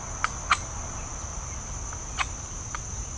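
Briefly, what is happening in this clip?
A steel knife blade scraped across a ferrocerium fire rod in about five short, sharp strokes spaced irregularly, as sparks are attempted with the unsharpened Glock 78 field knife. A steady high insect trill runs underneath.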